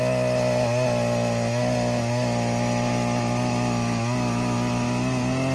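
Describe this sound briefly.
Takyo TK3P push earth auger's 82cc petrol engine running at high revs as the spiral bit bores into the soil.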